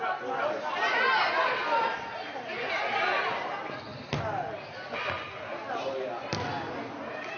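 Several voices calling out and talking over one another in a large indoor hall. Four sharp thuds of a soccer ball being struck come in the second half.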